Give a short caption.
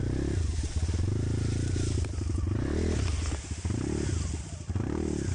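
Dirt bike engine being ridden on a trail, revving up and down over and over.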